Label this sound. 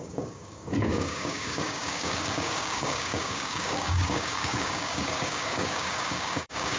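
pouring water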